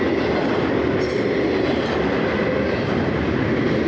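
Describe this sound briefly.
Double-stack intermodal container cars of a CSX freight train rolling past close by, steel wheels rumbling and clattering steadily over the rails, with a faint high steady whine from the wheels.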